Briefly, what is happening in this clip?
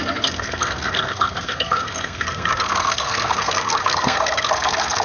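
Hot water pouring from a thermos flask into a small metal tin in a steady stream, with a held ringing tone as the tin fills.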